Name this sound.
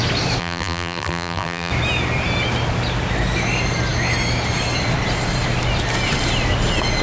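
birds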